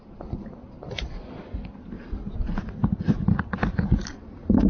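Screwdriver working the small screw out of the front spinner cone of a Daiwa Goldcast spincast reel: a run of small clicks and scrapes of metal on the screw and plastic, with one louder knock near the end.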